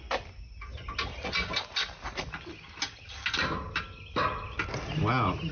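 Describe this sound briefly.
Mechanic's tool work during exhaust and engine teardown: scattered clanks and knocks of metal parts and hand tools.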